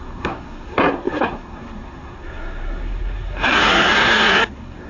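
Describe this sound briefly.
Small hand blade scraping and cutting through a thick plastic cutting board in short strokes, heard as faint scattered clicks and scrapes.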